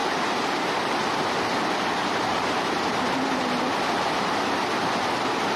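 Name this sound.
flowing water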